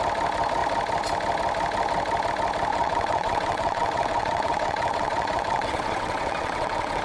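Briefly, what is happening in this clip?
Massey Ferguson 35 tractor engine idling steadily, a vintage tractor ticking over while standing still.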